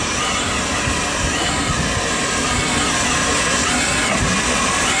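GWR 1500 class pannier tank steam locomotive No. 1501 running slowly closer, its steam hissing steadily and growing louder, with a couple of sharp clanks about four seconds in and another at the end.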